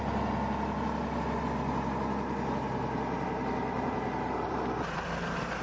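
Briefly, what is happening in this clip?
Heavy truck's diesel engine running steadily at low speed as a tractor unit hauls an aircraft fuselage section on a trailer.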